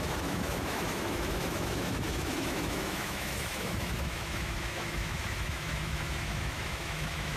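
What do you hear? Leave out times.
Automatic rollover car wash at work: rotating brushes scrubbing a car amid spraying and splashing water, a steady wet rushing with repeated surges.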